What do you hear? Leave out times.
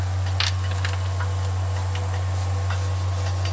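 A few sharp clicks and knocks as wax crayons are put down and picked up on the table.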